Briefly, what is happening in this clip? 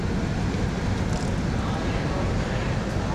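Steady low drone of a river car ferry's diesel engine running, with passengers' voices faintly in the background.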